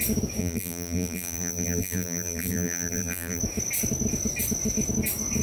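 Forest insect chorus: a steady high-pitched cricket-like trill with regular clicking pulses a little under twice a second. About one and a half seconds in, a bird adds a quick run of short falling notes lasting about a second and a half.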